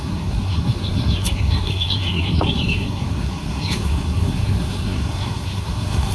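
Outdoor ambience: small birds chirping in a quick cluster over a steady low rumble, with a couple of light clicks as metal brake parts are handled.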